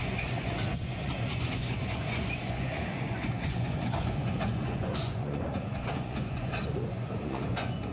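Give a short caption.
Empty log wagons of a freight train rolling past: a steady rumble of steel wheels on rail, with scattered clicks and a faint high wheel squeal.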